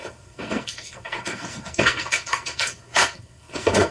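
Paper and card stock handled on a tabletop: soft rustles and scattered light taps, the sharpest tap about three seconds in.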